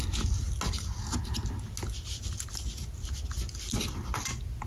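Utility knife blade scraping and ticking faintly in the seam of an Apple AirTag's plastic shell as it probes for the internal clips that hold the two halves together. A few small sharp clicks stand out, two of them close together about four seconds in.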